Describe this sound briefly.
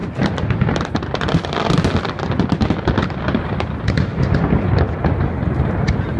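Fireworks display: a dense barrage of aerial shells bursting in rapid, overlapping bangs with crackling.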